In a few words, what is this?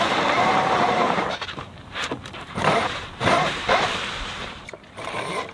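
electric motor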